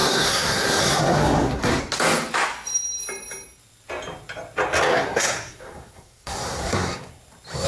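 Cordless drill boring through a pickup's steel bed rail through the rack's mounting brackets, then driving in the mounting bolts, starting and stopping in several short runs.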